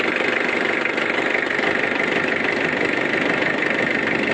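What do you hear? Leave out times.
Mitsubishi 4D56 2.5-litre four-cylinder diesel engine idling steadily, freshly started to check for oil leaks at its newly replaced front oil seals.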